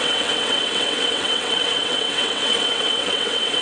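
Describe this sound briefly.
Valveless pulse jet running on its test stand, boosted by a 70mm electric ducted fan.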